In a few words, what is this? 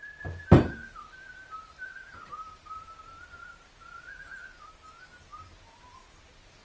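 whistling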